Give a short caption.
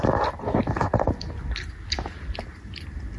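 American Shorthair cat licking water off its front paw.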